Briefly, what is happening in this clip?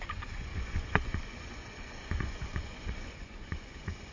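Low rumble and handling noise on the camera's microphone, with irregular crunching knocks and, at times, a faint whine rising and falling from a scale RC crawler truck's electric motor as it climbs over snowy rocks.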